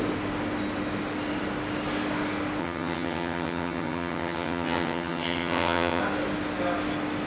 berlin, walterhöferstraße: zentralklinik emil von behring, kantine - the city, the country & me: emil von behring hospital, cafeteria
busy staff members, guests
the city, the country & me: september 6, 2012